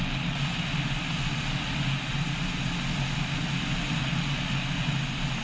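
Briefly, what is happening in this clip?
Microlight trike's engine and pusher propeller running steadily at cruise power in flight, with wind rushing past the microphone.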